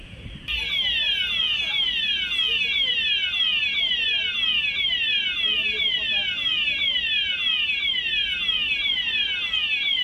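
Department store fire alarm sounders on the outside wall sounding the evacuation alarm: a whooping pattern of quickly repeating falling sweeps. It is quieter at first, then loud from about half a second in.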